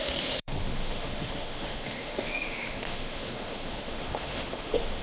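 Steady trickling of a small forest stream, with a few sharp clicks from mountain bikes crossing the muddy stream bed, the loudest about three seconds in.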